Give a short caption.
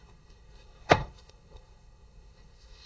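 Pages of a large hardcover book being turned by hand: soft paper swishes and a few sharp taps as pages fall flat.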